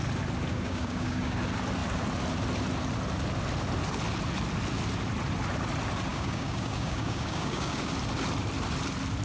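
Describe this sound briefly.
Sea waves washing and breaking over shoreline rocks, with wind on the microphone and a faint low steady hum underneath.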